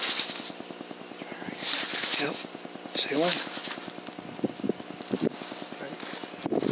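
Hushed, breathy speech in three short bursts, one of them a quiet 'okay', over a steady low hum. No shot is fired.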